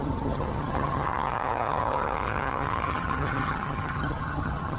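A car passing the bicycle, its tyre and engine noise swelling about a second in and fading over the next two seconds, over a steady low rumble.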